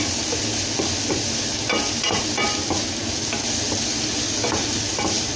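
Sliced onions sizzling in hot oil in a frying pan while a wooden spatula stirs them, with repeated short scrapes and taps of the spatula against the pan.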